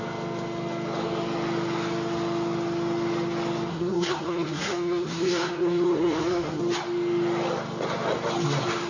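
Vacuum cleaner running with a steady motor whine as its hose nozzle sucks sawdust out of a gap in a laminate floor, with a few sharp knocks of the nozzle against the board edges around the middle.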